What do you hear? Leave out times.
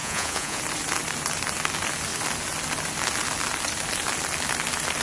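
Steady rain, with the sharp ticks of many drops landing close by.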